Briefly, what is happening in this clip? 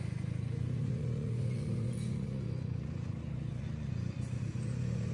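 Benelli 300 motorcycle's parallel-twin engine under way in traffic, rising in pitch as it accelerates and dropping sharply at each upshift, several times over.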